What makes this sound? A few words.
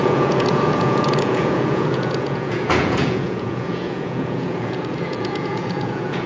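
machinery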